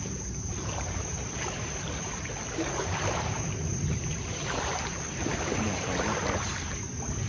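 Small waves lapping and splashing against a rocky river shoreline, with wind rumbling on the microphone.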